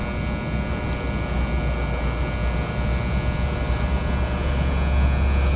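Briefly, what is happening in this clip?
Steady low hum with thin, faint high-pitched whining tones over it: the constant background drone of a large indoor sports hall.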